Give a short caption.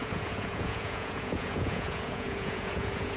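Small outboard motor driving a wooden marsh boat at speed, a steady engine note under heavy wind noise on the microphone and water rushing past the hull.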